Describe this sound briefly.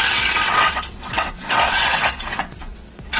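Metal clinks and knocks of a floor jack and jack stand being set under a car.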